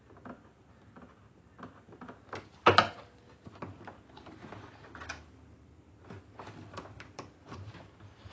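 Hands working a rubber hose onto its fitting on a washing machine's plastic tub: scattered clicks, light knocks and rubbing of rubber on plastic, with one sharp louder knock about two and a half seconds in.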